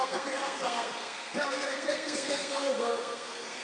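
A race announcer's voice over the PA, echoing in a large hall, with the small RC short course trucks running on the dirt track underneath.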